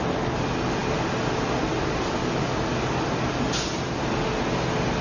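Steady roar of a glassblowing hot shop's running fans and equipment, with a low hum underneath. There are two short hisses, one about three and a half seconds in and one near the end.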